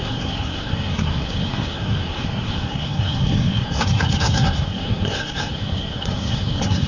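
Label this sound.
spatula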